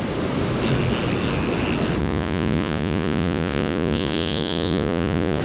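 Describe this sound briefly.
Shallow mountain stream rushing steadily over stones, heard close to the water.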